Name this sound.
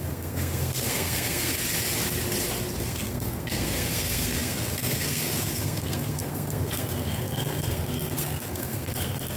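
animal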